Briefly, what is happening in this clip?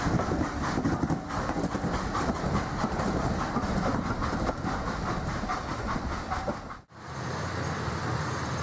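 A full-size steam train passing close at speed.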